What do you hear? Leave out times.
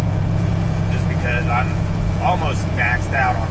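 Semi-truck diesel engine droning steadily, heard from inside the cab while driving at highway speed.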